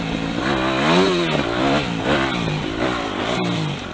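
Yamaha YZ250F's 250cc four-stroke single-cylinder engine being ridden on a dirt track, revving up and falling back in pitch about three times as the throttle is worked.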